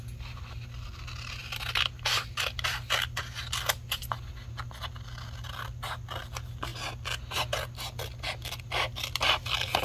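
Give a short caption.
Scissors snipping around a printed paper label: runs of small, quick cuts, again and again, over a low steady hum.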